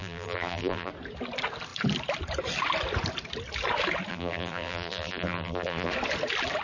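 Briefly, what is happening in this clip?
Water splashing and lapping against a small outrigger fishing boat.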